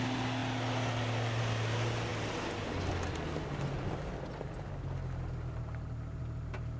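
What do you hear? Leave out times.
Jeep Cherokee XJ engine running as it comes down off the rock and drives past close by, with tyres crunching on gravel.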